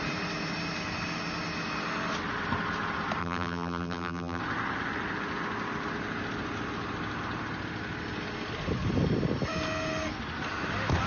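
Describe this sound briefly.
Tow truck engines running as one truck pulls another out of the mud.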